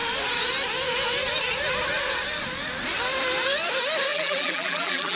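Several nitro-powered RC cars' small glow-fuel engines racing together, each high-pitched engine note rising and falling as the cars accelerate and lift off, the notes overlapping.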